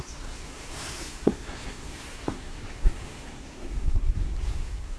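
Footsteps and scuffs on bare rock during a scramble, with a few sharp taps in the first half, then a low rumbling on the microphone from about three and a half seconds in.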